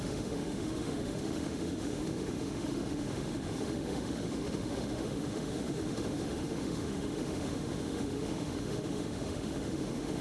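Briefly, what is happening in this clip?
Steady jet-engine and airframe rumble heard inside the cabin of a Boeing 757 rolling along the ground, deep and unchanging throughout.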